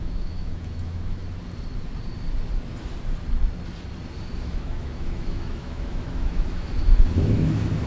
Chambersburg, Trenton, NJ, USA - Night in Trenton
Rainy evening in Trenton, cars driving by
8 October